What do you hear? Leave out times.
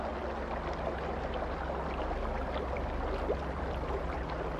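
Ambient meditation soundscape.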